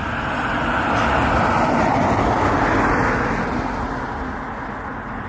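A car driving past: its road noise swells to a peak about two and a half seconds in, then fades away.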